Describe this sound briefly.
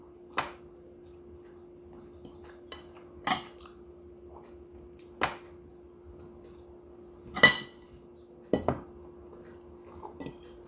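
A metal fork clinking and scraping against a plate in scattered short clicks during a meal.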